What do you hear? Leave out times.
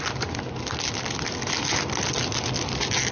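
Foil wrapper of a trading card pack crinkling and tearing as it is ripped open by hand.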